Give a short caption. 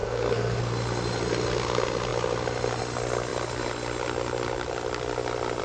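Agusta A129 Mangusta attack helicopter in flight.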